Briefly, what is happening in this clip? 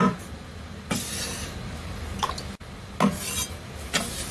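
Cleaver cutting soft tofu on a wooden chopping board.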